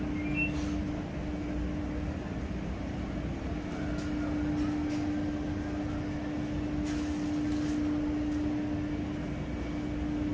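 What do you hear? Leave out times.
Steady hum of restaurant kitchen machinery, with a steady tone that drops out briefly a couple of times.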